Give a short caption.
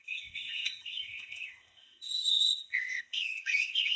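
Oriental magpie-robin (kacer) singing: three bouts of quick, varied, high phrases, separated by short pauses.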